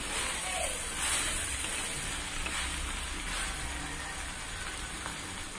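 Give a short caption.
Chopped vegetables and spice powders sizzling in oil in a clay kadai, with a spatula stirring and scraping them around the pot. This is the frying stage, in which the spices cook through before water is added.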